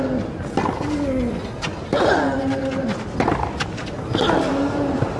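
Tennis ball struck back and forth in a clay-court rally, a sharp racquet hit about once a second. Short, falling grunts from the players come just after several of the shots.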